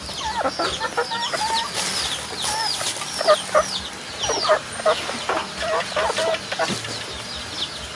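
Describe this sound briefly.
Chickens clucking.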